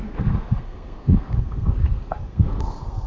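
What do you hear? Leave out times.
Wind buffeting the microphone in uneven low gusts, with scattered faint knocks.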